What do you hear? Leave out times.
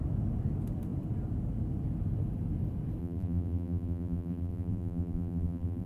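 Boeing 737's CFM56 turbofan engines running at takeoff power, heard from inside the cabin over the wing as the jet lifts off and climbs.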